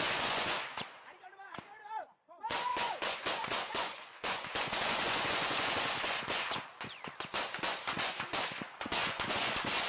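Sustained automatic gunfire in a firefight: rapid bursts of shots running together, broken by a short lull about one and a half seconds in.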